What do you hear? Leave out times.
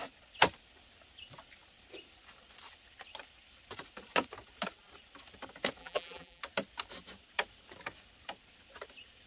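Split bamboo strips clicking and knocking irregularly against each other and the frame as they are handled and woven into a bamboo wall panel, with a few sharper knocks among the light clicks.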